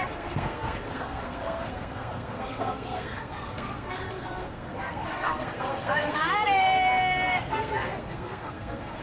Soundscapes > Urban
250730 162907 PH Night market in Calapan
Night market in Calapan city. I made this recording in a small outdoor market where you can find many kinds of street food (called night market even if it’s also opened in the afternoon and evening), in the downtown of Calapan city (oriental Mindoro, Philippines). One can hear the vendors selling their yummy food, as well as lots of customers (mostly students) passing by, chatting and buying. Recorded in July 2025 with a Zoom H5studio (built-in XY microphones). Fade in/out applied in Audacity.
afternoon, ambience, atmosphere, busy, buyers, buying, Calapan-city, conversations, customers, evening, field-recording, food, hubbub, lively, market, outdoor, people, Philippines, sellers, selling, soundscapes, street-food, students, urban, vendors, voices, walla